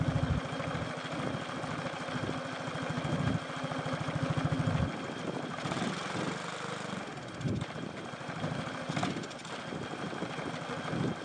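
Single-cylinder 125cc motorcycle engine running hard at full throttle in fourth gear, driving a big fan through a chain drive. Its fast low firing pulse is steady for about five seconds, then the sound turns rougher and noisier.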